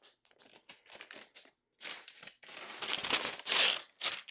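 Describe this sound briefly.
Protective wrap sheet being peeled off a new laptop and crinkling. It starts as faint crackles.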